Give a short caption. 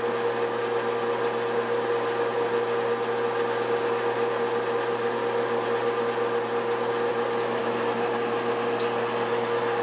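Metal lathe running with the carriage under fast power feed, turning a taper dry: a steady motor-and-gear hum with one strong pitch, with three faint ticks scattered through it.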